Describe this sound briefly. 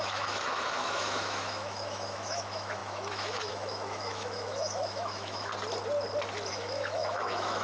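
Outdoor bush ambience of many birds chirping and calling, with a steady high insect ticking underneath.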